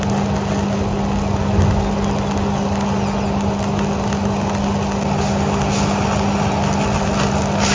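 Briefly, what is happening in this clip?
Paratha frying in a non-stick pan.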